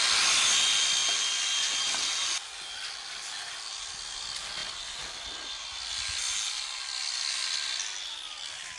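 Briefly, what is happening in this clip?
Cordless angle grinder with a flap disc grinding the cut wire edges of a shopping-cart basket smooth.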